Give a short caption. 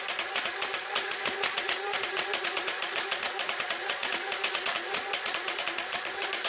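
Nerf Rival Nemesis flywheel blaster, run on a 3S LiPo, firing full-auto.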